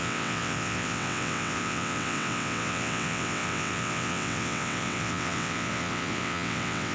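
Muddy floodwater rushing over a concrete weir drop: a loud, steady roar of falling water.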